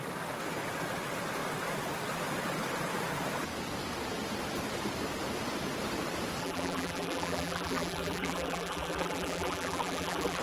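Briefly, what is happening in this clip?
Steady rushing of a valley stream's water, an even roar with no distinct events.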